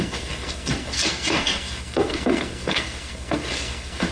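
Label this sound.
knocks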